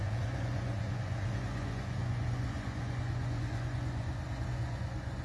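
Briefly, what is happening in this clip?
Soviet T-34 tank's V12 diesel engine, fitted in a giant custom motorcycle, running steadily at low revs with an even, deep note.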